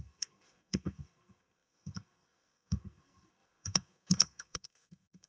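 Computer keyboard keys clicking: scattered, irregular keystrokes, a few a second, thinning out toward the end.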